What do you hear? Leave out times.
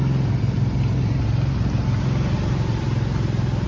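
A Kawasaki Brute Force ATV's engine running as the quad rides along a rough trail.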